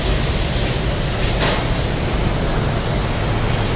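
Steady background hiss of room noise, with one brief click about one and a half seconds in.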